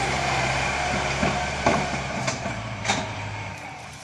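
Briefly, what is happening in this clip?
Kubota L5018 tractor's diesel engine running under load as it grades soil.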